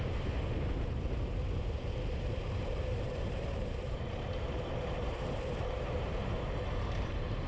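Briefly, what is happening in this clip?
Wind rushing over a GoPro microphone as a bicycle coasts fast downhill, with tyre noise on asphalt and a steady hum underneath.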